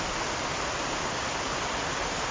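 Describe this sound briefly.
Mountain stream rushing over a small weir.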